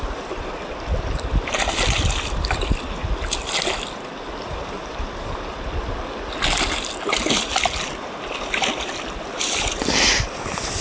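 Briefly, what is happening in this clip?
Fast shallow river rushing over stones in a steady hiss, broken by several short, louder hissing bursts.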